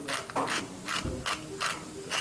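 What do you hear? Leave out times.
Twist-top spice grinder of cinnamon sugar being turned by hand.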